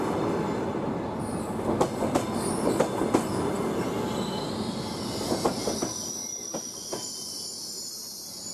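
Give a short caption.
Double-decker passenger coaches of an arriving train rolling past, their wheels running on the rails with a steady rumble and repeated clacks over rail joints.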